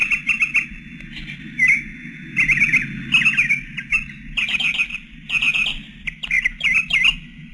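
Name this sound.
bird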